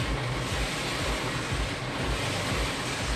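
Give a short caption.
Automatic car wash water jets spraying over the car, heard from inside the cabin as a steady hiss of water on the glass and body.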